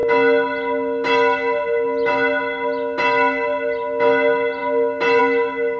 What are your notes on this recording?
Katholische Kirche Sankt Antonius, Geläut 18:00 Uhr, Zoom H4n